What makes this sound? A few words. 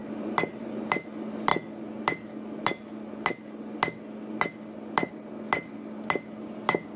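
hammer and anvil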